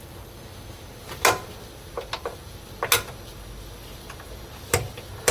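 Sharp clicks from the front-panel rotary knobs of a Heathkit SB-614 station monitor scope being turned through their switch positions. About six clicks come at irregular intervals, the loudest about one and a half seconds in.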